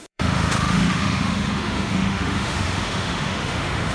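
Street traffic with motorcycles riding past: a steady engine hum, starting abruptly about a third of a second in.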